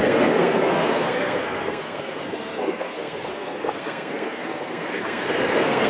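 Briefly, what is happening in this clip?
Sea waves breaking and washing up a sandy beach.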